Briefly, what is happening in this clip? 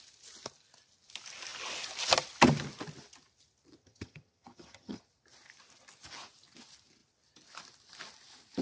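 Dry branches cracking and rustling through leaf litter as dead wood is handled.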